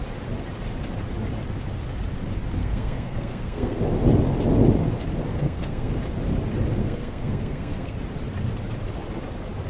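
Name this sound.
rain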